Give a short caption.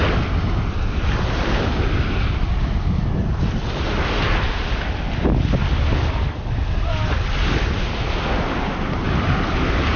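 Wind rumbling on the microphone over surf washing onto a sandy beach.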